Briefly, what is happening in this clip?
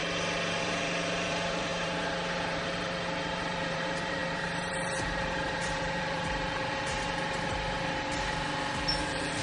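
Hydraulic press's pump motor running steadily under load, a constant hum with no breaks, while the ram holds the crushed ball.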